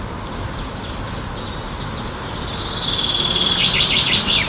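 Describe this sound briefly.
Small birds singing and chirping over a steady background hiss.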